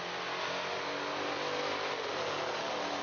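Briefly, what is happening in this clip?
Big-block V8 muscle car running hard down a drag strip.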